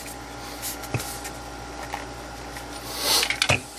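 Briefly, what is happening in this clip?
Plastic housing of a fan-type mosquito trap being picked up and turned over by hand: scattered knocks and clicks.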